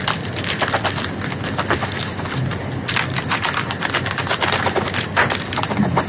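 Pencil scratching faintly on paper in many short, irregular strokes as it traces around the edge of a doily laid on a journal page.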